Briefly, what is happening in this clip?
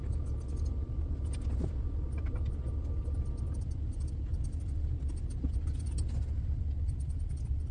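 Scissors snipping and sliding through cotton fabric, faint scattered clicks and scratchy rustles, over a steady low hum.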